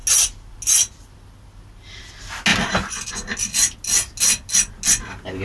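Hand file rasping the freshly cut end of a small steel bolt to deburr it, so the sharp end won't damage the RC tyres. A few slow strokes come first, then a quicker run of about three strokes a second from about two and a half seconds in.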